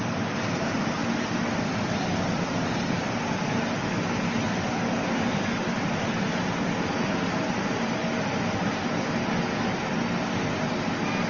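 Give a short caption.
Steady outdoor background noise, even and unbroken.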